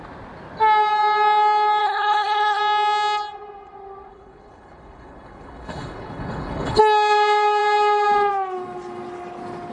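Vande Bharat Express electric train sounding its horn in two long blasts, the second falling in pitch near its end as the train goes by. Between and after the blasts, the rush of the train passing at speed grows louder.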